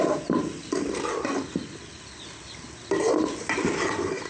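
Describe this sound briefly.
A metal spoon stirring boiled macaroni and vegetables in a wet sauce inside an aluminium degchi.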